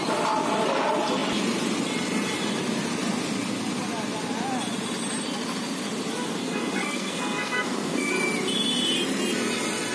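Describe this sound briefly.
Jammed road traffic: vehicle engines running in a steady din.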